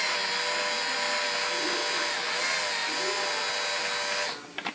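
Electric motor of a Halo paintball hopper running steadily as it spins the agitator that feeds paintballs, a whine with slightly wavering pitch. It cuts off suddenly about four and a half seconds in, followed by a few faint clicks.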